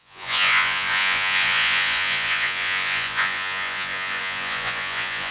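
Steak frying in hot butter in a pan, a steady sizzle that begins just after a momentary cut-out at the start.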